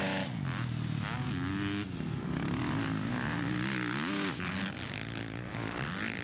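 Motocross bike engines revving up and down on the track, the pitch climbing and dropping again and again as riders accelerate and back off.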